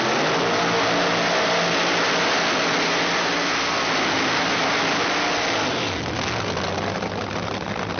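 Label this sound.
race car engine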